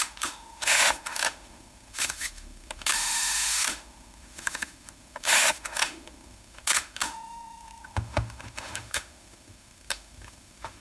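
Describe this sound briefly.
Plaubel Makina 67 medium-format camera being worked by hand after repair: a series of sharp mechanical clicks and snaps.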